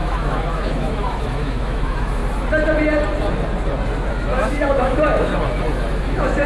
Protest, University students gathered to protest the government
Binaural recordings
Zhongzheng District, Zhènjiāng Street, 5號3樓, 20 March